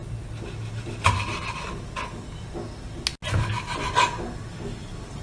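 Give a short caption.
Kitchen knife slicing a red pepper into rings on a wooden cutting board.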